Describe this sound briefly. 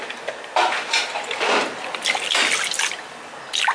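Water poured from plastic bottles over a rubber tire, splashing onto the tire and the concrete floor.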